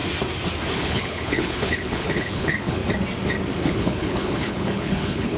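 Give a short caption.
Loaded freight-train hopper cars rolling past close by, a steady rumble of steel wheels clicking over the rail joints.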